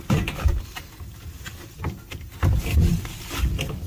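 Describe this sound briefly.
Irregular knocks, scrapes and rubbing of hands working inside an air handler's sheet-metal cabinet around the evaporator coil and drain pan.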